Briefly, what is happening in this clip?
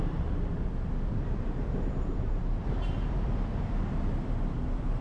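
City road traffic: a steady rumble of cars and motorbikes going by.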